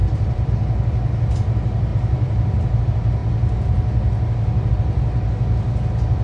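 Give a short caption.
Scania K360EB4 coach with Irizar i6 body, heard from inside the passenger cabin while cruising at a steady speed: a low, even drone from its five-cylinder diesel engine mixed with tyre and road noise, with no change in revs.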